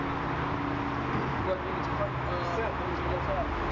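Street traffic: a motor vehicle passing close by, a steady, loud noise of engine and tyres, with faint voices underneath.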